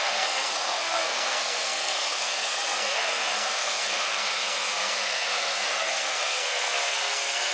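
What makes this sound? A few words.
tractor engine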